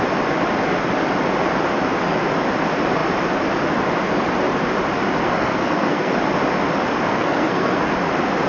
Soundscapes > Nature
River flowing downstream over rocks. Recorded with a ZOOM H6 and a Sennheiser MKE 600 Shotgun Microphone. Go Create!!!